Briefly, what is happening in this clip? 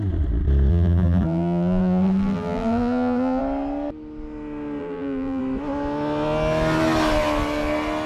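Honda CBR600RR's inline-four engine through an Arrow Indy Race full-system race exhaust. It first revs in quick repeated rises and falls. After a cut it accelerates along the road, its pitch climbing through the gears and dropping at each shift.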